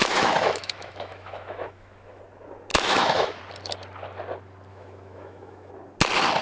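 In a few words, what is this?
revolver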